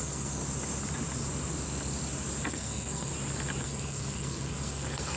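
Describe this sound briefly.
Steady high-pitched insect chorus.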